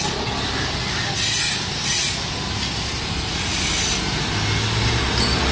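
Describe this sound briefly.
Street traffic noise: a steady hiss and low rumble of passing road vehicles.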